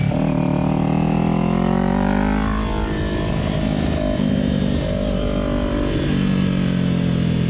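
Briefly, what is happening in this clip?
Kawasaki Ninja 400's parallel-twin engine heard on board at track speed. Its pitch falls and rises repeatedly with throttle and gear changes through the corners.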